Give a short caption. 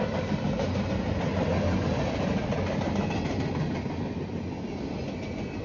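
Norfolk Southern freight train of empty pipe cars rolling past at speed: a steady, loud rumble and rattle of steel wheels on the rails.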